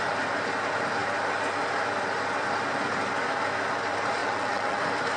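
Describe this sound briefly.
Metal lathe running with a cutting tool turning a metal workpiece, a steady machining noise.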